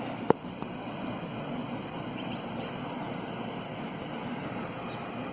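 Steady background noise with no clear pattern, and a single sharp click about half a second in.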